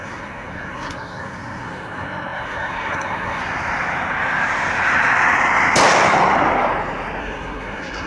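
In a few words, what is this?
handgun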